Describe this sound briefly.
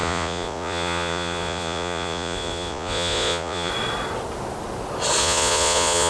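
Instant cup ramen noodles slurped from the chopsticks.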